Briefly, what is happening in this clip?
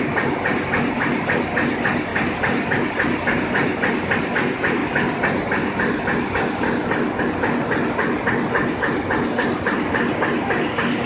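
Sheet-fed offset printing press running.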